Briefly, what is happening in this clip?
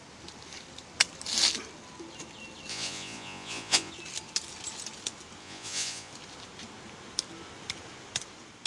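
Hands patting and smoothing wet clay: quiet background with scattered sharp clicks and a few soft slaps at uneven intervals.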